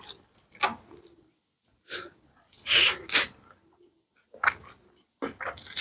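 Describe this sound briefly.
A person chewing and lip-smacking close to the microphone while eating rice and chicken curry by hand. The clicky mouth sounds come in irregular bursts.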